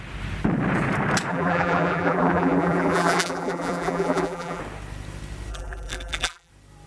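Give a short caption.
Sustained machine-gun fire in a film gunfight.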